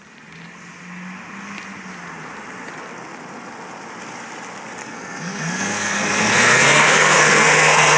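BMW 1 Series (E87) diesel driving past. A quiet engine tone rises in pitch about five seconds in as the car accelerates, and a loud turbo hiss swells over it and stays strong to the end.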